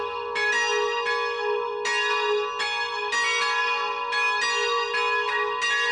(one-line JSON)
{"title": "Gießen, Deutschland - Glocken der Lichtkirche", "date": "2014-06-13 12:13:00", "description": "Three people with sound proof head phones (needed!) ring the bells of the temporarily installed \"Lichtkirche\" at the Landesgartenschau. Systematic tuning (of the bells) meets chaotic coordination. Recorded with ZoomH4N", "latitude": "50.59", "longitude": "8.69", "altitude": "161", "timezone": "Europe/Berlin"}